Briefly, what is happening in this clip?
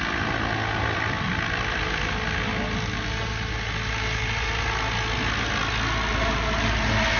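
Vario scale model Schweizer 300C radio-controlled helicopter flying, its drive and rotors making a whine of several tones.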